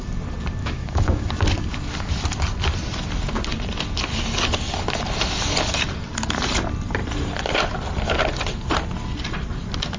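Sheets of printed paper rustling and crinkling in irregular bursts as a thick stack is leafed through and handled, with two louder bumps about a second in.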